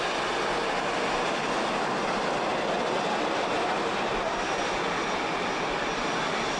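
Boeing 777's twin jet engines at climb power: a steady, dense jet roar from an airliner climbing away after a touch-and-go.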